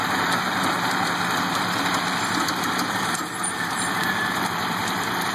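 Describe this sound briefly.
Crawler crane's diesel engine running steadily at constant speed: a low hum under a broad mechanical noise.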